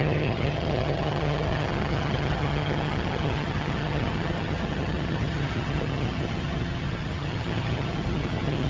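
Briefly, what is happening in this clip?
Go-kart engine running hard while lapping, heard from onboard, its note wavering and easing off a few times before picking up again.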